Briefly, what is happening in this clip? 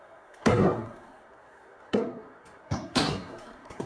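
Crown molding being popped off the wall by hand: a series of sharp knocks and thuds of the trim coming loose.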